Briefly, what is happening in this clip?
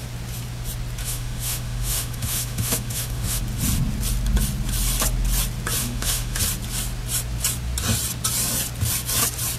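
Paintbrush dry-brushing paint onto a wooden board.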